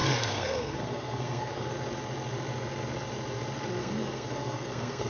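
Electric stand mixer switched on, starting suddenly and then running steadily, its flat beater mixing flour and milk for pie dough.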